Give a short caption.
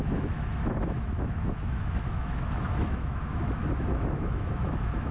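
Steady wind rush buffeting the microphone of a camera carried on a bicycle at racing speed, mostly a low rumble with a hiss above it.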